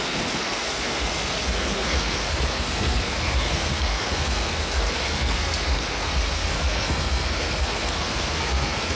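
Heavy rain pouring onto a street, a steady dense hiss. A low rumble runs underneath from about a second in.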